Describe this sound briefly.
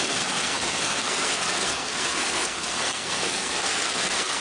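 Small mountain creek rushing over rocks: a steady wash of running water.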